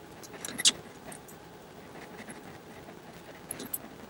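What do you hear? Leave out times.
Small flush cutters snipping the untwisted wire ends of an Ethernet cable.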